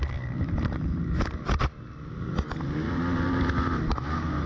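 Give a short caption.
Race ATV (quad) engine running hard at high throttle, heard from a camera mounted on the machine as it races away with other quads.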